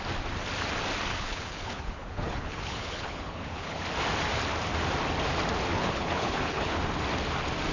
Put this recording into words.
Recorded the noise of the sea, waves and motorway at a remote beach under the motorway on the North Shore.